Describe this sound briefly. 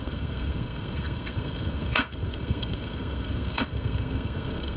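Wood fire in a fireplace crackling, with three sharp pops.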